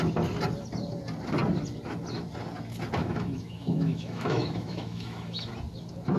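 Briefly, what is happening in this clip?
Irregular clicks and knocks from hands working the fuse-switch units inside a low-voltage distribution feeder pillar.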